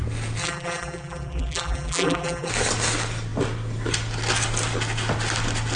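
Soft rustling and light clicks of fast food and its paper and cardboard packaging being handled, with a slightly louder rustle about one and a half seconds in, over a steady low hum.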